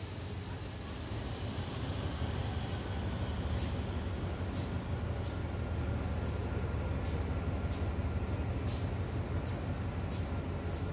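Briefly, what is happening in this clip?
Diesel-electric locomotive idling at a standstill, a steady low rumble throughout.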